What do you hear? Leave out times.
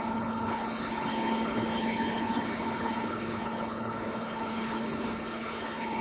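Sanitaire commercial upright vacuum running with a steady motor whine and rush of air while it is pushed back and forth over frieze carpet.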